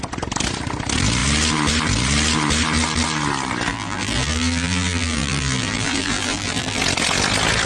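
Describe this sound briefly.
Small engine of a homemade vehicle built around a large spoked tractor-tyre wheel, running on the move.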